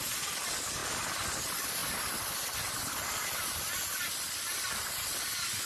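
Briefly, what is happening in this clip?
Bale wrapper turning a round bale and stretching plastic wrap film around it: a steady hiss.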